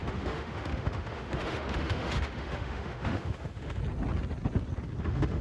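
Wind buffeting the microphone and water splashing as a bass boat runs fast across choppy waves, a loud, constant rush with crackling spray.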